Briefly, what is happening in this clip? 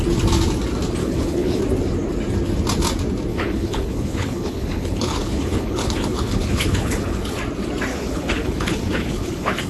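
A gust of wind buffeting a moored motorboat and its canvas canopy.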